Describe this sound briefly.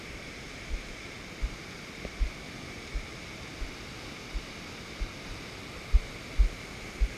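Steady rush of waterfall water.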